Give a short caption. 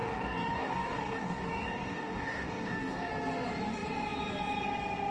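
Dhaka Metro Rail electric train heard from inside the car while running on the elevated track.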